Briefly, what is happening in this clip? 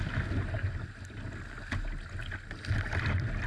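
Whitewater kayak being paddled down a rapid-strewn river: steady rushing water with irregular splashes of the paddle blades and water slapping the hull, and low rumbling buffets on the bow-mounted camera's microphone.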